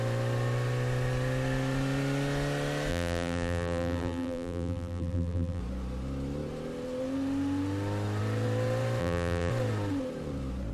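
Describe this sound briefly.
Car engine recording resynthesized by the AudioMotors plug-in in RPM mode, revving up and back down as the target RPM is swept. There are three revs.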